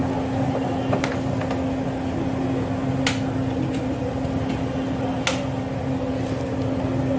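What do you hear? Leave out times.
Samsung inverter refrigerator's compressor running with a steady hum while refrigerant gas is being charged into the system.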